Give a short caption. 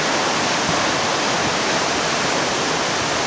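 Sutherland Falls, a very tall waterfall, pouring onto the rocks at its base, heard from close beneath it: a steady, even rush of falling water.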